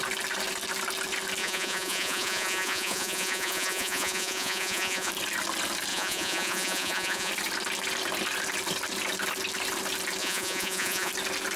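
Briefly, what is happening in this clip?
Chicken pieces deep-frying in a small pot of hot oil: a steady, dense sizzle full of fine crackles, with a steady low hum underneath.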